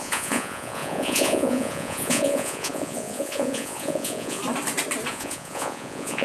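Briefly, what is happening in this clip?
Pigeons cooing over and over in low, warbling calls while they fight, with sharp slaps and clicks of flapping wings scattered throughout.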